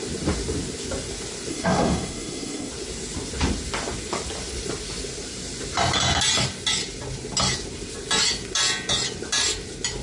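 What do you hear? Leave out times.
Sliced onions sizzling in butter in a stainless steel frying pan.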